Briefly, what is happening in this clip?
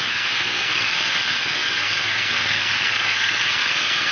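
Long HO scale model train of coal gondolas running around a spiral of track: a steady rushing rattle of many small wheels on the rails, growing steadily louder as the train speeds up.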